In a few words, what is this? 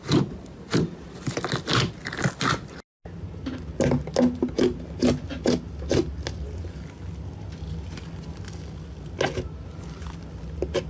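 slime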